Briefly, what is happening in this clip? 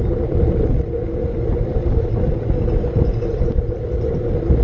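Wind rushing over a bike-mounted camera's microphone, with road rumble from a Brompton folding bike ridden at racing speed. A steady hum sits under the rumble.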